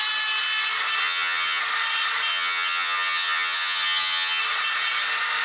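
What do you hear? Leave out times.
Handheld corded electric grinder running steadily, its bit grinding into the wood of a ficus trunk chop to hollow it into a round, smooth cavity. A constant motor whine over the rasp of the bit on wood, the pitch dipping slightly now and then as the bit bears on the wood.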